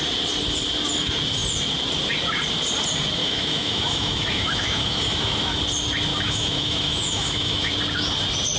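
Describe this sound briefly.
Forest ambience: a steady, high insect drone runs throughout.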